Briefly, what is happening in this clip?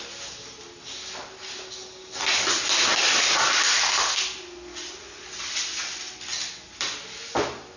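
A sheet of white paper being crumpled and crinkled between two hands, in irregular bursts of crackling.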